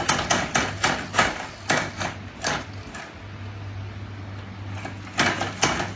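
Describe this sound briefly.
Homemade magnet-engine mechanism on a bicycle frame running.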